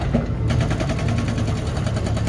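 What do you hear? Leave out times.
Hydraulic rock breaker on a JCB 3DX backhoe loader hammering into rocky ground over the steady running of the machine's diesel engine. A few single knocks come first.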